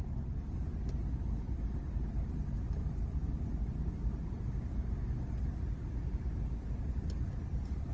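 Steady low rumble inside the cabin of a 2015 BMW X3, with three faint clicks, one about a second in and two near the end.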